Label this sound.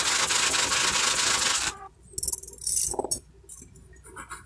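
loudspeaker parts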